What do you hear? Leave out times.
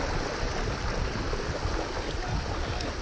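Mountain bike tyres splashing and hissing through shallow floodwater on a dirt track, mixed with wind noise on the microphone.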